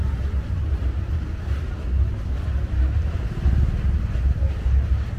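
Street traffic on a wet city road: motorbikes and tuk-tuks running, under a heavy, uneven low rumble.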